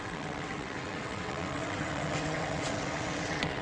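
Ajax AJL480 manual lathe running at a constant speed: a steady machine hum with a constant low tone, and a few faint clicks in the second half.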